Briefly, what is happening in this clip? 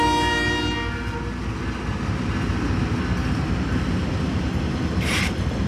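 Union Pacific diesel locomotives rumbling past, pushing a Jordan spreader snowplow.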